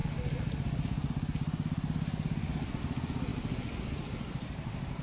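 A motor vehicle's engine running close by: a steady, loud low rumble with rapid, even pulses.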